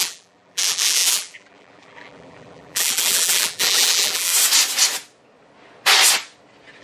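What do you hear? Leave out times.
Can of compressed air sprayed in a series of hissing blasts to blow dust off a gauge housing.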